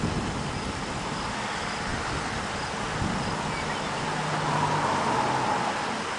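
Steady wind noise with a low rumble underneath, swelling a little about four to six seconds in.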